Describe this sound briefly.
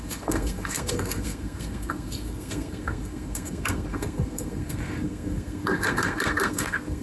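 Cockatiel pecking at food in its dish.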